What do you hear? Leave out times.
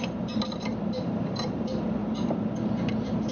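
Small metallic clicks and clinks as an oil catch can's drain fitting is worked by hand over a catch container, over a steady low hum.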